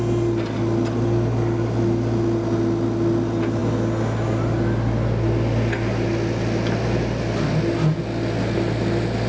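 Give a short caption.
Mini excavator's Kubota diesel engine running steadily while the hydraulics work the boom and arm, with a few sharp knocks from the machine.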